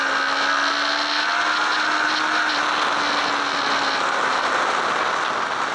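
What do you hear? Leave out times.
Sport motorcycle engine heard from an onboard camera over steady wind rush.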